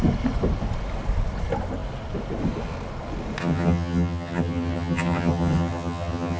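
Wind buffeting the microphone on an open fishing boat, with choppy water slapping against the hull. A few sharp clicks come around the middle.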